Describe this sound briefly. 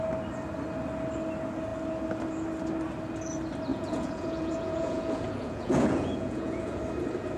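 Alpine coaster sled running along its steel trough track: a continuous rumble from the wheels on the rail.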